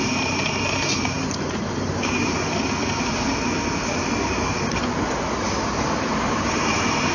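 Camera lens zoom motor whining in spells of a couple of seconds, stopping and starting twice, over a steady low background rumble.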